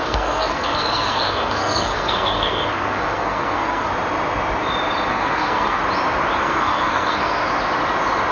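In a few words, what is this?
bird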